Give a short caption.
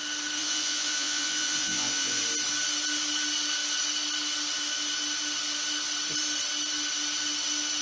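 Cooling fans of an Arista 7150S switch running with a steady whine and hiss while the switch boots after a hard reset.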